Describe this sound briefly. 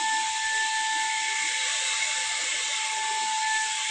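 Electric paint spray gun switched on and running.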